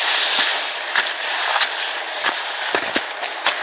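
Footsteps on a dirt path strewn with dry leaves, a little under two steps a second, over a steady rustle of dry grass.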